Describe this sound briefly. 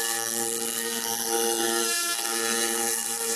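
AC TIG welding arc on aluminum plate, a steady electric buzz.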